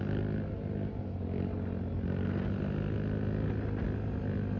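Sport quad (ATV) engine running at steady revs, held in a wheelie, heard over the rush of the moving vehicle that films it. The note stays even throughout.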